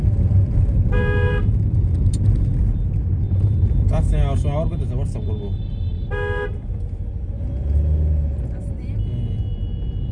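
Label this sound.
car horn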